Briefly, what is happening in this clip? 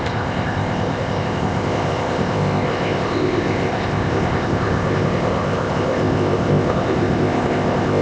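MBTA commuter rail train departing, coaches rolling past with the diesel locomotive pushing at the rear: a steady low engine and rail rumble that grows slowly louder as the locomotive comes by.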